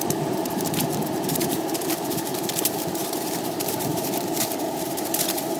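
Skateboard wheels rolling steadily over pavement: a continuous rumble with scattered small clicks.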